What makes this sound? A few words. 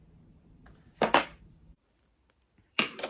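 handling noise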